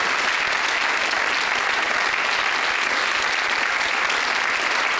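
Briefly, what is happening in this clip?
Theatre audience giving dense, steady curtain-call applause as the performers take their bow.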